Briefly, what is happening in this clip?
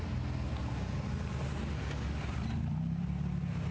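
Sports car engines running at low revs as cars move past slowly. The engine note holds steady.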